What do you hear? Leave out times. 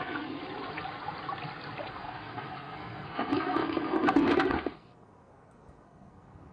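Toilet flushing.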